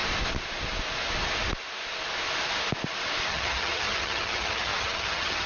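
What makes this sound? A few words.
airliner cockpit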